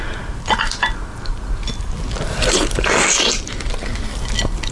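Crackling and crunching of large red shrimp shells being pulled apart by hand, a few sharp cracks about a second in and a longer crackling tear a little past the middle.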